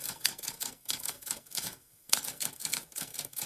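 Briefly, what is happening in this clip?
Typewriter typing.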